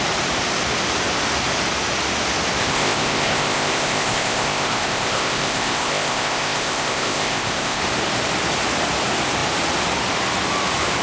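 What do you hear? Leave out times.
Steady rush of water pouring over a river weir and down a fish pass, churning white water below.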